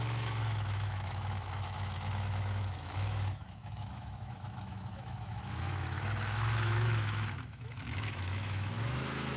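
Monster truck engine running hard and revving as the truck drives around a dirt arena. The throttle is briefly lifted about three and a half seconds in and again about seven and a half seconds in, and there are rising and falling revs near the end.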